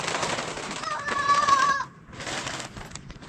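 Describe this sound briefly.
Plastic sheeting rustling and crinkling as it is pulled and spread over a stack of feed sacks, with many small crackles.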